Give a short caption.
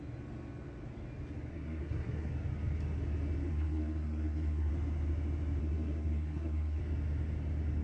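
River vessel's engines droning steadily, heard inside the wheelhouse as a low rumble.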